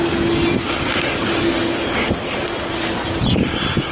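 Wind rushing on the microphone over a steady mechanical hum, with a couple of brief knocks. The hum fades out shortly before the end, where a louder rumble comes in.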